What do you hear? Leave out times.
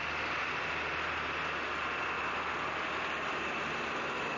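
Massey Ferguson 399 tractor's six-cylinder diesel engine running steadily.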